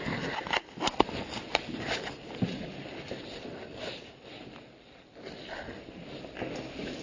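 Footsteps on a debris-strewn floor with rustling and a few sharp clicks and knocks about one to two seconds in, quieter for a moment near the middle.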